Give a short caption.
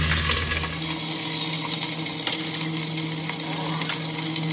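Cubes of Hida wagyu beef cheek sizzling as they sear in a stainless pot over a gas burner.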